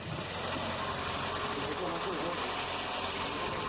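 Freshly rebuilt four-cylinder 2.0 engine of a 2012 VW Jetta A4 idling steadily just after its first start. It has a light clatter from the hydraulic lifters, which are still filling with oil.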